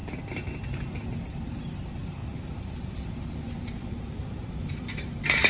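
An Indian ringneck parrot shakes and flutters its wet feathers, a brief rustling flurry near the end. Under it runs a steady low rumble.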